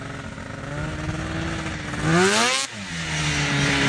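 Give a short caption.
Snowmobile engines. A nearby sled runs steadily and revs up.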